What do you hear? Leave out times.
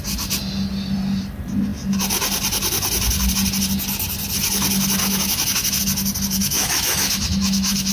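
Coloured pencil shading on paper.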